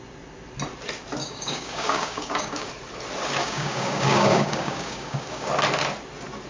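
A few light clicks and knocks from small plastic items being handled, then a plastic bag and a thin fabric costume rustling as they are pulled out of a cauldron. The rustling is loudest about four and a half seconds in, with a second, shorter burst about six seconds in.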